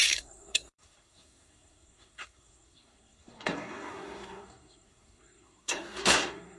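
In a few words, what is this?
hardness file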